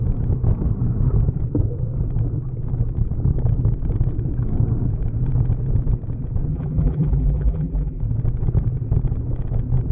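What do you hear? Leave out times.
Mountain bike descending a dry, bumpy dirt trail at speed, heard from a camera on the bike: a steady low rumble of wind and rolling tyres with a constant clatter of small knocks and rattles from the bike over the rough ground.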